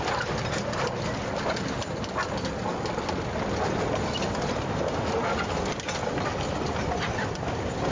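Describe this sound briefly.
Loaded sugar cane wagons on a narrow-gauge sugar mill railway rolling past, their wheels clanking and rattling on the track.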